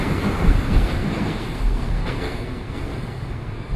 Taoying Bridge, Taoyuan County - In Luqiao below
In Luqiao below, Traffic Noise, Train traveling through, Sony PCM D50 + Soundman OKM II
Taoyuan City, Taoyuan County, Taiwan, 11 September 2013